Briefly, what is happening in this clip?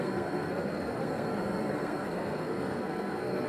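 Bernz-O-Matic JT539T swirl-flame propane torch burning into a small melting furnace, a loud, steady rushing noise with no breaks, while it heats a crucible of silver to melting.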